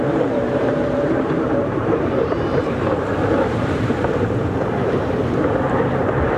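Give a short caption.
Racing jet skis (personal watercraft) running at high revs, their engine notes wavering up and down as they race around the course.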